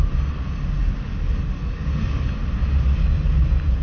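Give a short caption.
Airflow buffeting the camera microphone in paraglider flight: a steady low rumble that swells and eases.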